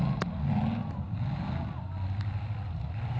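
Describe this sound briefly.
Demolition derby cars' engines revving up and down as they manoeuvre, several engines overlapping, with a few sharp knocks among them.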